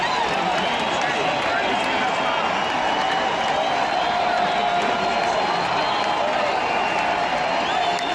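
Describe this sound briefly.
Large stadium concert crowd cheering and talking over one another, with scattered hand claps.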